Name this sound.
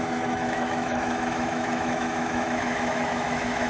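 lathe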